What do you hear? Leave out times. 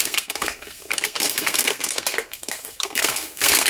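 Anti-static plastic bag crinkling and rustling in irregular crackles as hands work a graphics card around inside it.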